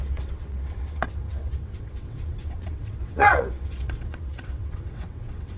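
A Savannah monitor eating turkey from a glass bowl: a scatter of small clicks and snaps from its jaws and teeth on the meat and the bowl. About halfway through, a short cry falling in pitch stands out as the loudest sound.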